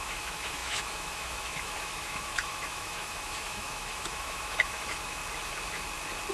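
A man chewing food inside a quiet parked car, with a few faint clicks over a steady thin high whine.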